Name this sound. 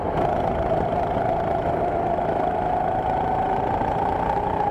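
go-kart engine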